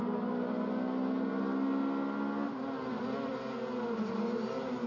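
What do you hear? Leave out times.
Rally cars' engines revving hard, one car after another, with the pitch rising and falling through gear changes and lifts.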